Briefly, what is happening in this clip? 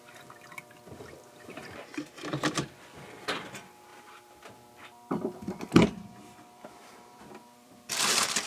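Things being handled, with irregular knocks and clatters and a stretch of steady hiss in the later part, over a faint steady hum.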